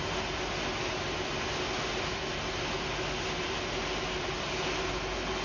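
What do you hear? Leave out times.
Machinery of a dog food production line running: a steady mechanical drone from its electric motors and drives, with a constant hum.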